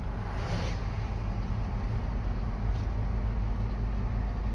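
Steady engine and road noise inside the cab of a moving RV, mostly a low rumble.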